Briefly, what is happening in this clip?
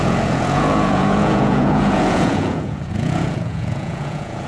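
Polaris Ranger XP side-by-side's engine revving up and down as the vehicle is driven hard on dirt.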